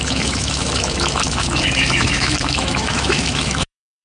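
Vegetable curry simmering in a pot on the stove, a steady bubbling with fine crackling. The sound cuts out completely for about half a second near the end.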